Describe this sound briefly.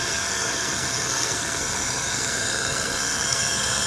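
Small electric pump running steadily, circulating water and air through a tank that holds an ultrasonic transducer.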